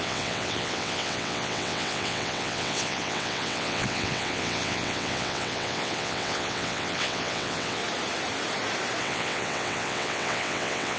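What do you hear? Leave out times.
Steady rushing outdoor background noise with an even high hiss above it and a few faint ticks.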